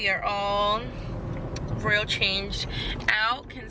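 Steady low road and engine noise inside a moving car's cabin, under a woman's talking.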